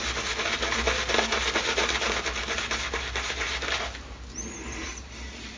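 PAA Peregrino shaving brush working lather over a bearded face: a faint rubbing and swishing of bristles and foam against the skin, growing quieter about three and a half seconds in.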